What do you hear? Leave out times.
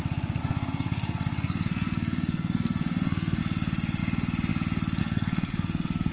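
Small petrol engine of a walk-behind motor hoe running steadily and loudly under load as its tines churn through deep mud, where the machine is bogging down.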